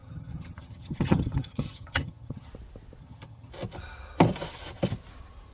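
Scattered knocks and light scrapes from handling white PVC pipe and fittings, the loudest knock about four seconds in.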